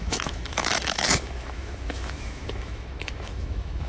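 Crunching and rustling of footsteps through dry ground and weeds, loudest as a cluster of crackling bursts in the first second and a half, then quieter rustling over a low rumble.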